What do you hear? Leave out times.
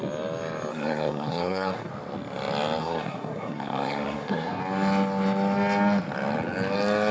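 Radio-controlled aerobatic model airplane flying overhead. Its motor and propeller pitch rise and fall constantly with the throttle.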